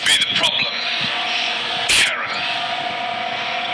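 Soundtrack of a comedy sketch: brief voice sounds, then a loud whoosh about two seconds in, followed by a steady held tone.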